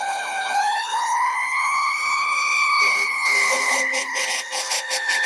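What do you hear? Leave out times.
Fire truck sirens wailing.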